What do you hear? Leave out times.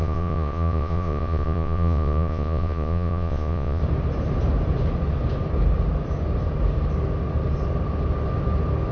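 Volvo B7TL double-decker bus heard from inside the lower deck: its six-cylinder diesel engine runs with a steady low rumble while the radiator cooling fan gives a constant high whine over it.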